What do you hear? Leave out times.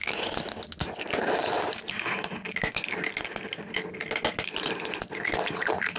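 Close-miked eating of spicy marinated raw crab (yangnyeom gejang) with fried rice: wet chewing and sucking at the crab pieces, with a dense run of small crackles and clicks throughout.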